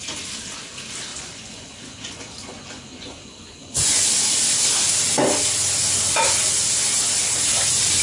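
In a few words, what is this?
running water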